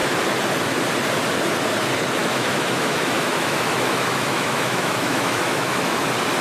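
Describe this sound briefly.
Tall waterfall falling down a rock face, a steady, unbroken rush of water.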